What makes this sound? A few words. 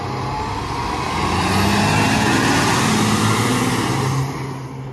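fire engine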